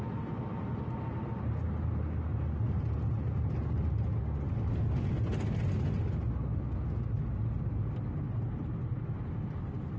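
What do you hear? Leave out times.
Car cabin noise while driving: a steady low rumble of engine and tyres on the road.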